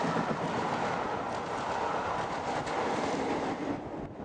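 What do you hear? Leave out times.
Passenger train rushing past at speed: coaches rolling by with wheels clattering over the track, the trailing Class 47 diesel locomotive going by last.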